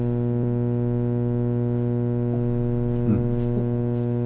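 Steady electrical mains hum with a stack of even overtones, unchanging in level and pitch, from the meeting's sound system or recording chain.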